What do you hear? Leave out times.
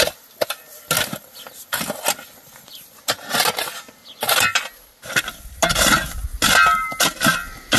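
Long steel digging bar jabbed again and again into rocky ground.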